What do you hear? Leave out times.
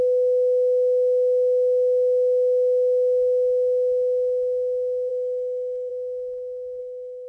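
Steady 500 Hz pure sine tone from a computer sound simulation, heard at the listener's position.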